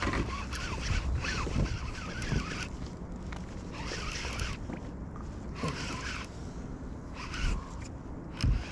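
Wind rumbling on the microphone, with handling noise from the anglers and their gear on the boat: scrapes, rustles and low thumps. The clearest thumps come about one and a half seconds in and near the end.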